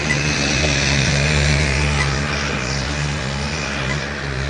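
Steady low rumble of road traffic, cars idling and moving at the intersection, with a faint short beep about every two seconds.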